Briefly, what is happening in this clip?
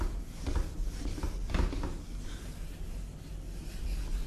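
A whiteboard duster wiped in repeated strokes across a whiteboard, a rubbing swish with each stroke, over a steady low hum.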